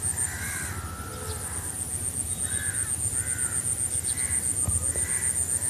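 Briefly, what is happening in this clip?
Outdoor ambience.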